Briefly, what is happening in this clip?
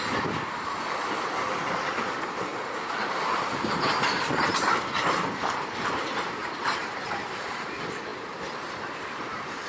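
Freight train of tank cars rolling past, steel wheels clicking and knocking over the rail joints.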